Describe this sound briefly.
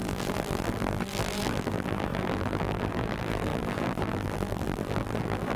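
Small camera drone's electric motors and propellers running with a steady buzzing hum, with wind noise on the microphone.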